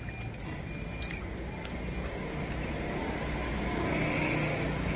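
Water splashing and dripping in a metal basin as unripe green mangoes are scooped out of it by hand into a plastic strainer basket.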